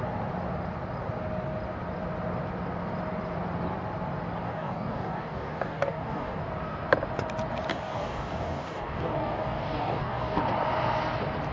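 Parked NYSW diesel locomotive idling with a steady low hum. A few short clicks come about six to seven seconds in, followed by a brief high hiss.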